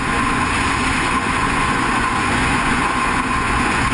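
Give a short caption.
Motorcycle cruising at a steady speed on the open road, heard from a camera mounted on the bike: a constant engine drone under loud, even wind and road noise. It starts abruptly and holds steady throughout.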